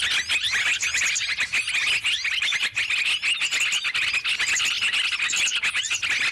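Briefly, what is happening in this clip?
Yellow-vented bulbuls (terucukan) chattering in a dense, unbroken chorus of loud, rapid chirping calls.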